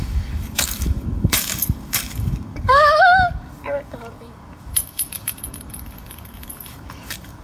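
Claw hammer striking the shards of a marble-stoppered glass soda bottle: three sharp blows a little under a second apart. A sharp glassy click follows a few seconds later, with a thin high ringing and a few lighter clinks.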